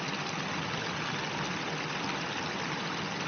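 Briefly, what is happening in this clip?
Steady splashing and rushing of water from a plaza fountain, water falling from spouts in a tiered stone wall into a pool, with a faint steady hum underneath.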